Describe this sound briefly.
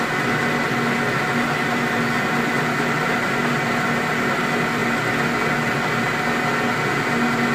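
Metal lathe running steadily under a turning cut, the cutting tool taking metal off a slender bar held in the chuck. A mild chatter of the tool against the thin workpiece sounds over the hum of the machine.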